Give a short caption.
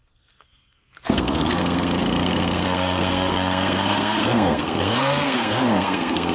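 Bilt Hard TNA 0006 50cc two-stroke chainsaw being pull-started. A short burst on the first pull dies out.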